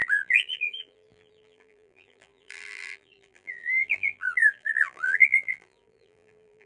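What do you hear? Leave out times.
White-rumped shama singing.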